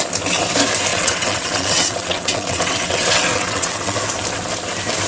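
A steel spoon stirring and scraping thick, bubbling milk in a steel kadhai, with scattered clicks and spits over a steady low hum. The milk has been boiled down almost to khoa and has begun to spatter as it thickens.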